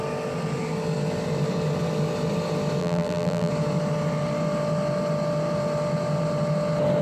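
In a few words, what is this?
air blower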